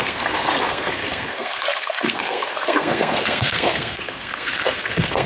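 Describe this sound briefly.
Wild rice being knocked from a canoe: wooden knocking sticks swishing through and tapping the rice stalks, with the stalks rustling and grain dropping into the hull. The sound comes as irregular sharp clicks and swishes, a few louder taps standing out.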